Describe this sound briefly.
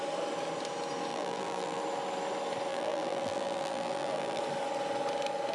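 Model diesel locomotive's electric motor and gears whining steadily as a train of coaches runs past close by, with scattered light clicks from the track.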